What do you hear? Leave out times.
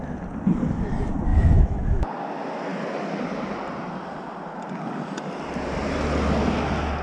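Wind buffeting the microphone of a camera on a moving mountain bike, with rumble from the tyres on a gravel and dirt trail.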